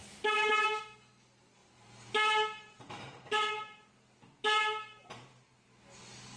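Suzuki Raider 150 motorcycle's electric horn beeping four times in short blasts. It sounds normally after a repair to a lost contact in the horn circuit.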